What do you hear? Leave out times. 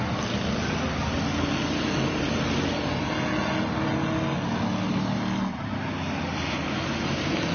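A pack of Ford sedans racing on a figure-8 track, several engines running loud together. Their pitch keeps wavering up and down as the cars accelerate and lift through the turns.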